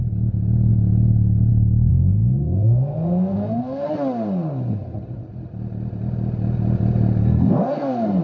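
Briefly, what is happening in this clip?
Honda CB1000R's inline-four engine idling through a Lextek OP15 aftermarket silencer, with five quick throttle blips that each rise and fall back to idle.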